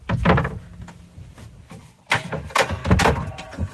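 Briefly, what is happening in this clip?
A folding camper bed being folded away: hinged board panels and fold-out legs knocking, clicking and rubbing as they are swung up and stowed.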